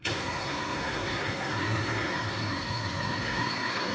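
KFI Stealth 4500 electric winch motor running, paying out its line: a steady whine that starts about a quarter second in and cuts off sharply near the end. This is the winch's first powered test after the new contactor wiring, and it runs.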